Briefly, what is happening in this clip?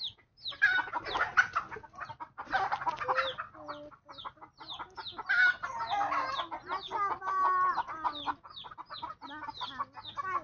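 Backyard chickens.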